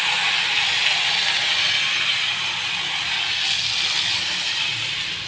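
Appam batter sizzling in a hot nonstick appam pan as the pan is swirled over the gas flame to spread it: a steady hiss that cuts off suddenly near the end.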